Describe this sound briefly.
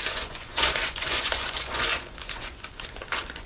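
Crinkling and rustling of plastic lure packages and a clear zipper bag as they are handled, in irregular bursts.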